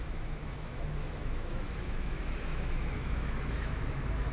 Sec., Chang'an E. Rd., Zhongshan Dist. - soundwalk
walking on the Road, Traffic Sound, Motorcycle Sound, Pedestrians on the road, Various shops voices, Binaural recordings, Zoom H4n+ Soundman OKM II